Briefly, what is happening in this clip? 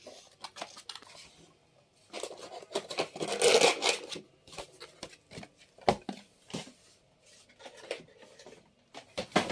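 Hands unboxing a CPU stock cooler: the cardboard box and its insert rustle and scrape, with scattered clicks and a few sharp knocks as parts are set on the wooden bench.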